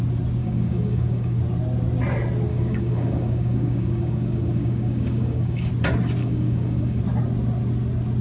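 A steady low hum, with faint rubbing from a whiteboard eraser wiping the board and a light tap about five and a half seconds in.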